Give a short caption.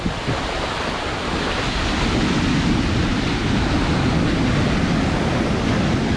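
Sea surf washing up the beach, with wind buffeting the microphone.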